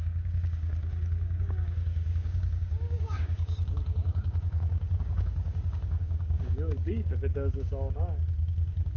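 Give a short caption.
Wind buffeting the phone's microphone in a snowstorm: a steady low rumble with a fast flutter. Faint voices come through now and then, briefly.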